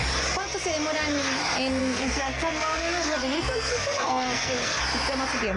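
People talking over a steady high hiss from a steam iron pressing a straw chupalla's brim. The hiss stops just before the end.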